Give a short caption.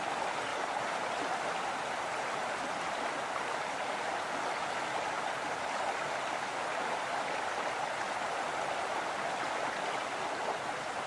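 Small mountain stream running over rocks, a steady rush of flowing water.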